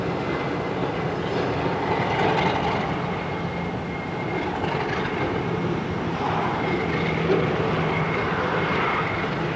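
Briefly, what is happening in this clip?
Freight train moving slowly on the rails, with a thin steady high squeal from the wheels over a rolling rumble.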